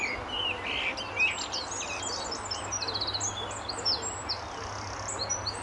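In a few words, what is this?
songbird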